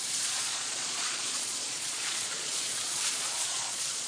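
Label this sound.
running water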